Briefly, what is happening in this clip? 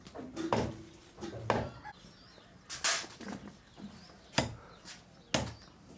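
Repeated chopping with a blade on a wooden block.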